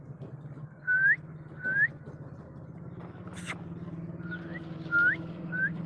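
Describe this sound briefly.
A person whistling short, rising chirps, mostly in quick runs of two or three.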